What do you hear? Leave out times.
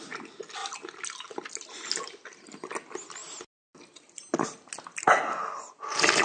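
Someone slurping hot seaweed soup (miyeok-guk) with rice off a spoon.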